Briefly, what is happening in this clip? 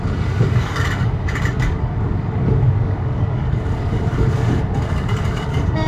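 Express train heard from on board as it runs slowly along a station platform: a steady low rumble of the coaches.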